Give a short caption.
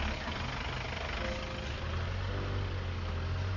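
Mahindra Thar 4x4 engines running steadily at crawling speed as the jeeps climb over rocks and loose stones, with a strong low rumble and a constant rough noise of tyres on stones.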